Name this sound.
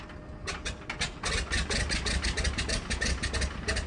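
aircraft engine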